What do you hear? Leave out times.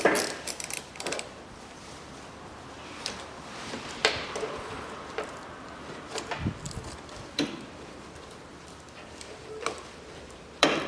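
Wires and connectors of a car's wiring harness being handled.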